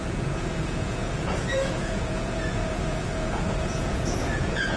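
Korail Line 3 electric subway train running, heard from inside the passenger car: a steady rumble of wheels on rail with a steady hum, a couple of rail-joint clacks about one and a half seconds in, and brief high wheel squeals near the end.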